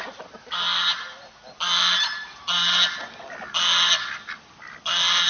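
Domestic waterfowl calling: five separate calls spaced about a second apart, each lasting under half a second.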